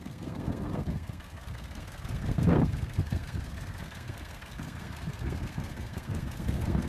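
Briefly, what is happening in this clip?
Massey Ferguson 231 tractor's three-cylinder diesel engine running as the tractor is driven.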